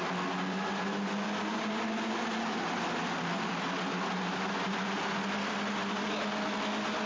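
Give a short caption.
A field of Toyota 86 and Subaru BRZ race cars pulling away from the starting grid together, their flat-four engines under acceleration blending into one steady mix of engine notes.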